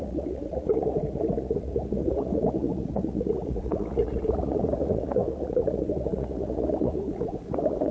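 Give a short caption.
Aquarium water bubbling and gurgling continuously, low in pitch and unsteady, with a constant fine crackle of bubbles.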